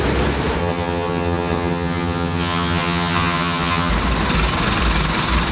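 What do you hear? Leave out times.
Steady rumble of city traffic and vehicles, with no clear single event.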